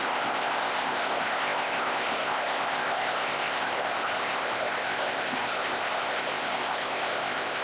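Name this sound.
boat wake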